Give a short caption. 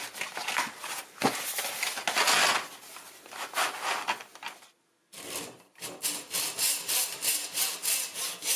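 Colored pencils being handled, with irregular clattering and rubbing.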